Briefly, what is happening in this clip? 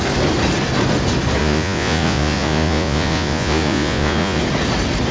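HO scale model freight train's boxcars rolling across a model trestle bridge.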